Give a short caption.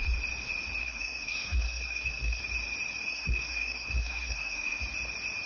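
A steady high-pitched whine runs unbroken through a pause in a recorded talk, with soft low thumps now and then.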